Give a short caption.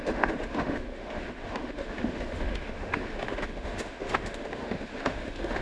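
Scott Spark RC full-suspension mountain bike ridden over dry dirt singletrack: tyres rolling on loose ground under a steady rumble, with irregular sharp clicks and knocks from the bike rattling over bumps.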